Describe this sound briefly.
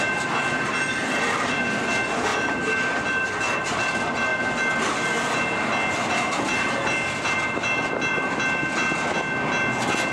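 Double-stack intermodal container train rolling past close by: a steady rumble and rattle of the well cars, with wheels clicking over the rail joints. A steady high-pitched ringing tone runs underneath.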